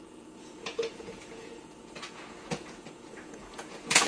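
A knife and mayonnaise jar being handled while mayonnaise is spread on sliced bread: a few faint taps and clicks, then a louder burst of scraping and knocking near the end.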